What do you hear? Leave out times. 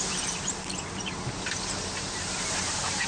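Plastic wrapping and cardboard rustling and crinkling as a roll of ceramic fibre blanket is pulled out of its box and handled, with many small scattered clicks.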